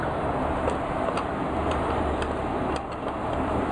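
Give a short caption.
Steady rumbling background noise with scattered light clicks and scrapes as a long screwdriver unscrews the long stock bolt through the butt of an IZh-27 shotgun.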